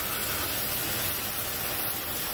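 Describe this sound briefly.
Oxy-fuel gas torch hissing steadily while its flame plays on steel bars.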